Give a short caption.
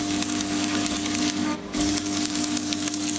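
Electric arc welding: the arc crackles and sizzles steadily over a steady hum, held as one long weld.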